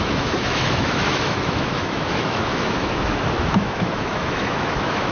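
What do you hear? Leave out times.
Whitewater rapids rushing and splashing around an open canoe as it runs down a shallow river, a steady noise of churning water with wind buffeting the microphone. A few faint knocks come through the water noise.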